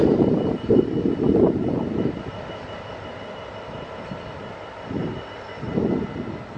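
Wind buffeting the microphone in gusts over the steady drone of idling diesel locomotives, as one locomotive draws slowly away after being uncoupled. The gusts come in the first two seconds and again about five seconds in, with a short sharp click at the very start.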